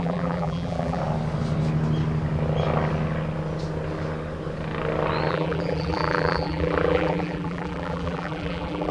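Steady low mechanical hum at an unchanging pitch, with fainter irregular background noise swelling over it now and then.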